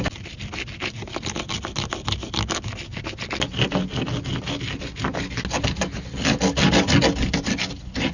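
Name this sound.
scraping adobe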